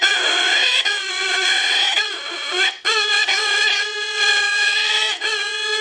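Game call imitating a wild hog's squeal: a long, steady, pitched squeal broken by a few brief gaps. It is the sound of a hog that is upset.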